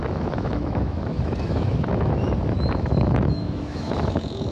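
Wind buffeting the phone's microphone on a moving motorcycle, mixed with steady road and engine noise.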